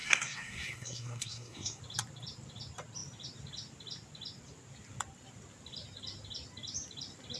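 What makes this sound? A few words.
bird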